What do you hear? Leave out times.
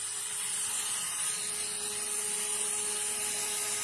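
Youmiai cordless handheld mini vacuum cleaner running, its small motor giving a steady high whine over the rush of air.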